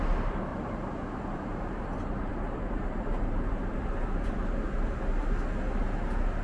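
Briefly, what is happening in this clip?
Steady cabin noise of a Boeing 777-300 airliner in flight: an even, low rush of airflow and engine noise with no distinct events.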